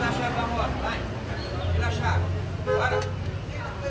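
Indistinct voices talking over a steady low rumble of nearby vehicle engines.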